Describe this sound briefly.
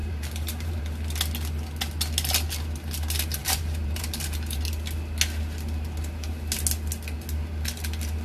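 Light, irregular clicks and taps over a steady low hum, as Maggi masala is sprinkled onto instant noodles in water in an aluminium kadhai and stirred in.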